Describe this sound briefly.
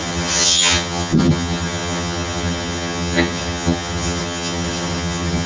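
Natural whetstones being changed in a wooden stone holder.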